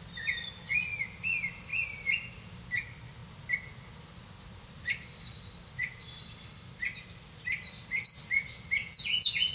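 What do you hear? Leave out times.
Small songbirds chirping: many short high chirps and quick trills.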